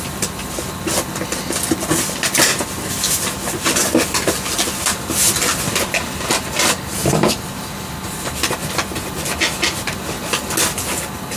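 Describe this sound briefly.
A cardboard shipping box being opened and unpacked by hand: scattered rustles, scrapes and knocks.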